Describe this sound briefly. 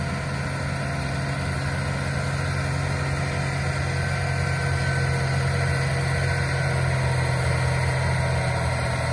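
John Deere 8335RT crawler tractor's six-cylinder diesel engine running steadily under load as it pulls a tillage implement through the soil.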